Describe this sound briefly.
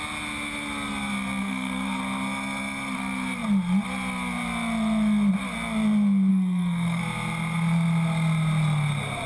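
Honda CBR 1000 sport bike's inline-four engine at track pace, heard from on board: revs climbing and falling through the gears, with quick drops at a few shifts, over steady wind rush.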